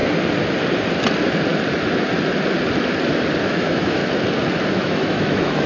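Steady rushing of a shallow mountain stream running over stones close to the microphone, with one sharp click about a second in.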